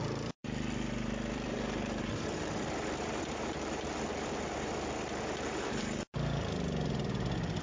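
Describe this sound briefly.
Craftsman snowblower's small four-stroke engine running steadily just after an electric start, with the auger spinning, broken by two momentary gaps.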